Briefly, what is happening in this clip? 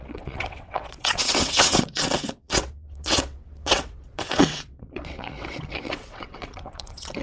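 Close-miked eating of spicy mixed noodles (bibim guksu).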